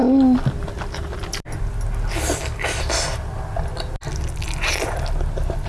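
Close-up chewing of a mouthful of rice and chicken kofta curry eaten by hand: repeated wet mouth and chewing sounds. A short hummed 'mmm' comes right at the start and is the loudest sound.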